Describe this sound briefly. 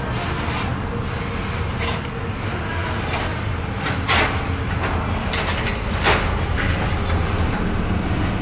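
Steel rolling-shutter slats and end pieces being handled.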